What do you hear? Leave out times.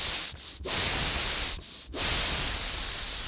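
Vintage 1998 K-Mart floor tire pump forcing air out of its open hose nozzle.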